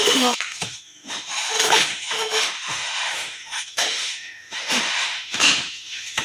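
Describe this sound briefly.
Hand tools scraping and prising packed clay mud out of an excavator's steel crawler track, with irregular scrapes and sharp metallic clinks against the track links.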